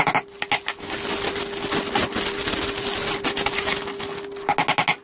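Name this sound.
hammer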